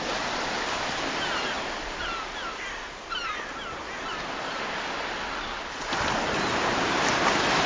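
Sea surf and wind ambience, a steady rushing noise that steps up louder about five and a half seconds in. A few short, high curving calls sound between about one and a half and three and a half seconds in.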